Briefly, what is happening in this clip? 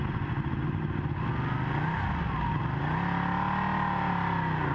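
Ducati 1199 Panigale's 1198 cc Superquadro L-twin engine heard from on board, revving up hard and dropping back again and again as the bike accelerates and slows on a race track, with sudden drops in pitch at the gear changes.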